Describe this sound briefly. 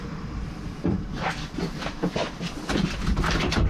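Knocks and clicks of motorhome kitchen fittings being handled.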